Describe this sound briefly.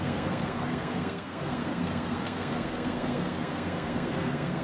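Sliced onions deep-frying in hot oil in a steel kadai, sizzling steadily as they turn golden brown, with a few sharp ticks scattered through.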